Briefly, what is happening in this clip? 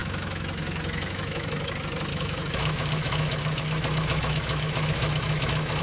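Land Rover Santana 109 Series III engine idling steadily.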